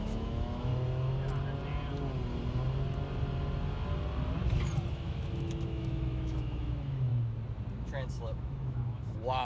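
A BMW 335i's twin-turbo N54 inline-six, on upgraded 19T turbos, revving hard under full throttle, heard from inside the cabin. The engine note climbs, sags, then climbs again as the revs flare: the ZF automatic transmission is slipping under about 32 psi of boost, most of all around the shift into fourth.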